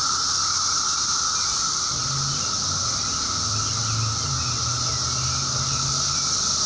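Chorus of Brood X periodical cicadas: a steady, unbroken high drone with a lower steady buzz beneath it.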